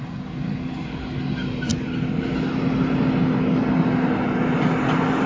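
Fendt 828 Vario tractor engine running steadily while pulling a cultivator, a steady drone growing louder as the tractor approaches.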